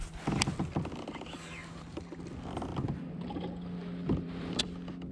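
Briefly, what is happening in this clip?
Steady low drone of a boat engine running, with rustles and knocks of a fishing rod and baitcasting reel being handled in a kayak.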